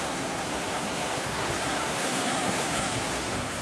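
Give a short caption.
Sea surf breaking and washing over rocks.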